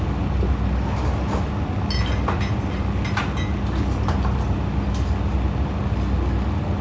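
Steady low machine hum, with a few scattered light clicks and taps over it.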